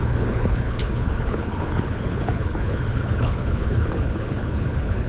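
Car running, heard from inside the cabin: a steady low rumble of engine and road noise, with a couple of faint ticks.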